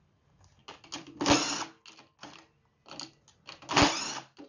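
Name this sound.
cordless drill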